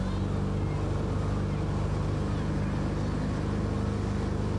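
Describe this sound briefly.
Motorboat engine running steadily while towing an inflatable tube, over a rush of wake water and wind.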